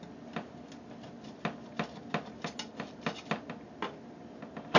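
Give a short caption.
A spatula cutting through a baked egg omelet on a metal baking sheet, its edge clicking and scraping against the pan in scattered strokes.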